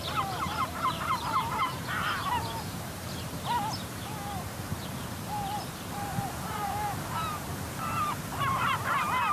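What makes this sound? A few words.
waterbird flock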